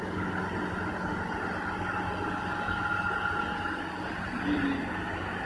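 Steady mechanical hum with a faint steady whine above it, unchanging throughout, and one brief short sound just before the end.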